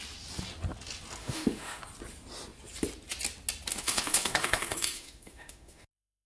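A dog's claws clattering and scrabbling on a hardwood floor as it twists and gets to its feet, a quick run of sharp clicks that is loudest about three and a half to four and a half seconds in. The sound cuts off abruptly about five and a half seconds in.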